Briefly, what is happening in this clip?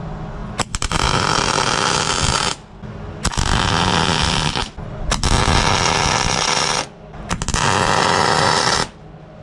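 Arc welding on a steel cylinder cap.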